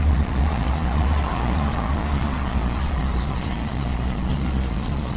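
A steady low rumble of wind buffeting the microphone in an open outdoor arena. A few faint, high, falling bird calls come in from about halfway through.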